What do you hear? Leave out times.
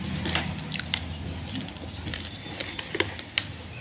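Raw basmati rice grains clicking and rattling in many sharp, irregular ticks.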